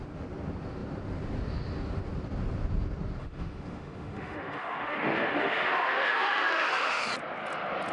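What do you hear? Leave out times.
Military assault boats running fast through rough water, with engine noise and a rush of spray.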